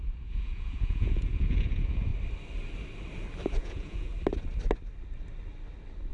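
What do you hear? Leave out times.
Wind buffeting and low road rumble picked up by a camera riding on a moving vehicle in the rain.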